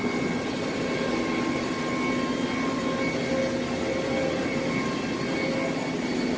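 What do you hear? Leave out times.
Twin-table CNC wood router running: a steady, dense rushing noise from its spindles and vacuum hold-down, with several whining tones that come and go.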